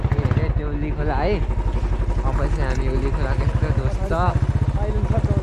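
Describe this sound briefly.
Royal Enfield motorcycle engine running at low road speed, its exhaust a steady, even low thump, with a voice heard over it.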